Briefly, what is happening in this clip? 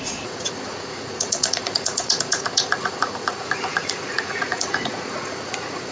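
Wooden spoon clicking against a glass mixing bowl.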